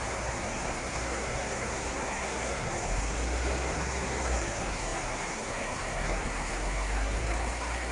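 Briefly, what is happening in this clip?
Muddy floodwater rushing in a steady, dense roar down a ravine channel swollen by heavy rain.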